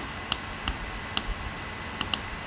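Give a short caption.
Computer mouse clicking: about a dozen sharp, faint clicks at uneven intervals, several in quick pairs like press-and-release or double-clicks.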